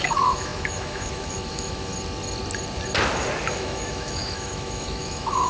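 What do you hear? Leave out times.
Night-time bush ambience.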